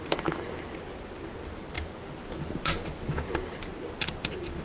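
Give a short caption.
Scattered clicks, taps and light scraping of small metal and plastic parts being handled while an airsoft electric gun is taken apart: a small screw and the motor end plate from the pistol grip come off and are set down on a desk mat.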